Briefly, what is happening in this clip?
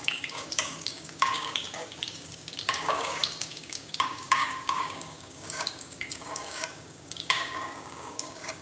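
Cashews and raisins sizzling in hot ghee in a non-stick pan.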